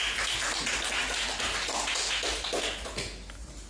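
Small audience applauding, a dense patter of hand claps that thins out near the end.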